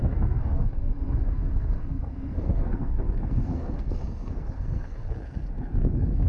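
Wind buffeting an action camera's microphone over the rumble of knobby mountain-bike tyres on a dirt trail, as an electric mountain bike rides the singletrack at speed. Occasional sharp knocks come from the bike jolting over the ground, one about a third of half a second in.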